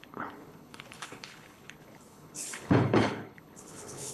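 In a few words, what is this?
dumbbell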